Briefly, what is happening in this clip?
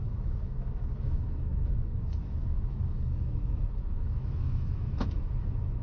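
Mercedes Actros truck running on the road, a steady low rumble heard from inside the cab.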